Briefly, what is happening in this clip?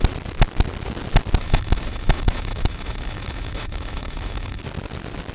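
Steady, loud static hiss like white noise.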